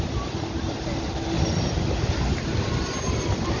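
Steady low rumble of outdoor city background noise, with no distinct events.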